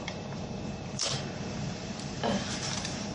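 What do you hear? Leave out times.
A few light taps and clicks.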